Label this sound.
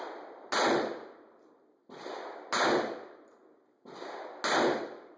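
revolver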